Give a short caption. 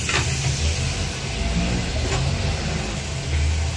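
A block of butter sizzling and bubbling as it melts in a hot wok, a steady hiss.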